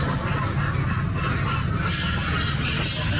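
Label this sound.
monkey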